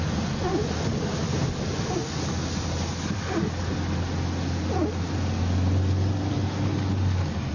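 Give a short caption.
Car driving slowly through floodwater covering the road in heavy rain, heard from inside the cabin: a steady engine hum under the wash and splash of water from the tyres and rain on the windscreen.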